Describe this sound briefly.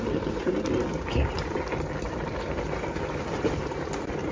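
Large steel pot of mung bean porridge boiling, a steady bubbling hiss, while a ladle stirs it and clicks faintly against the pot a few times.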